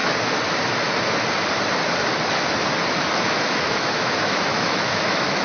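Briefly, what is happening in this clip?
Shallow river rapids rushing steadily over rocks.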